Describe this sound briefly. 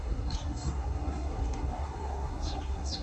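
Small birds calling with scattered short, quick chirps over a steady low outdoor rumble.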